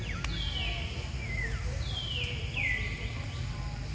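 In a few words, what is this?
animal calls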